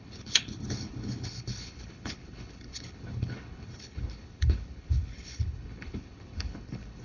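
A sheet of paper being folded and creased by hand: faint crinkling and scraping with scattered light ticks, and a few soft thumps about four and a half seconds in.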